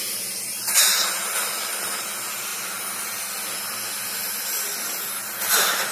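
Dental suction tip hissing steadily as it draws air and fluid from the mouth. It switches on abruptly just after the start and swells louder about half a second in and again near the end.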